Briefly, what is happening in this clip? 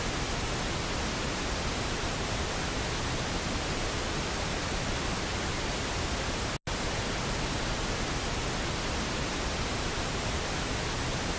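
Pink noise test signal.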